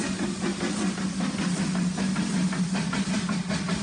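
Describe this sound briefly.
Narrow-gauge steam trains: the rumble and clatter of a moving train heard from a carriage window.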